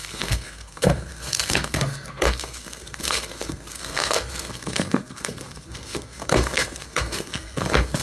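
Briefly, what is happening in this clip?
Clear plastic wrapping crinkling and tearing as it is pulled off a block of bundled banknotes, in irregular crackling bursts.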